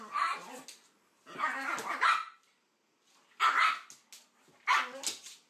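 Dog barking during rough play, in about four short bursts with brief pauses between them.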